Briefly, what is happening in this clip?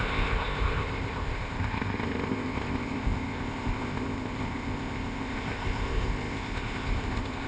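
ATV engine running under way on a rough dirt trail, its pitch rising and falling slowly with the throttle, over a steady low rumble.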